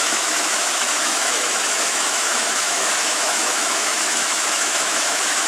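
A steady rushing hiss, even and unbroken, with no distinct calls, knocks or other events standing out.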